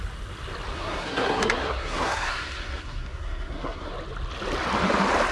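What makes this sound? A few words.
waves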